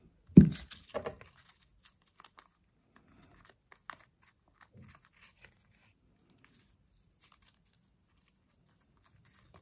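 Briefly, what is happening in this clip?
Paper handling as a glued tea-bag embellishment is pressed and rubbed down onto a journal page: soft rustles and scrapes.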